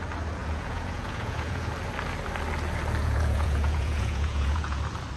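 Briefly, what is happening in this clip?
City street ambience.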